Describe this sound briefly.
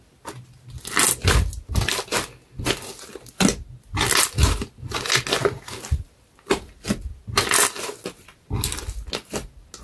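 Thick homemade slime being pressed, kneaded and pulled apart by hand, giving irregular bursts of short clicks and pops with brief pauses between them.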